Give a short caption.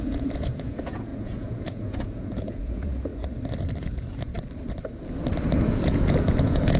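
Road traffic heard from a moving bicycle: a steady vehicle rumble with scattered light clicks and rattles.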